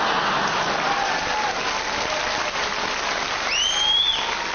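Theatre audience applauding after a punchline, with someone in the crowd giving a rising whistle about four seconds in.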